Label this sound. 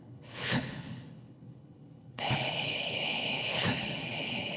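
ambient soundtrack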